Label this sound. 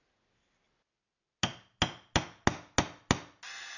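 power drill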